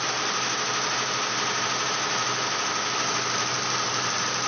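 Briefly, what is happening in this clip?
Multi-head industrial embroidery machine running, its many heads stitching together in a steady mechanical chatter with a constant high whine.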